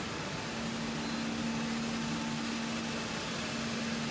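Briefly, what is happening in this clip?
Steady machinery hum: a constant low drone with a noisy rush over it, from industrial equipment running.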